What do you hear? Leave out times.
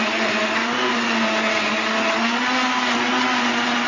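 A couple of light clicks.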